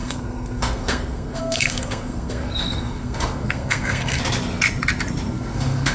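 Chicken eggshell being pried apart by hand over a bowl: a sharp crackle of shell about two seconds in, then a few lighter clicks of shell later on. A faint steady hum runs underneath.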